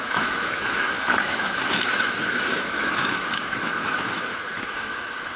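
Steady rushing noise of wheels rolling over asphalt and paving, with a few short sharp clicks and knocks, the loudest about a second in.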